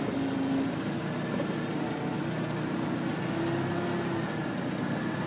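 Yale forklift's engine running steadily while it holds and moves the drill rig's mast section, with a slight waver in its pitch.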